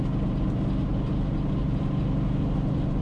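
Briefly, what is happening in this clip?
Semi truck's diesel engine running steadily while driving, a constant drone.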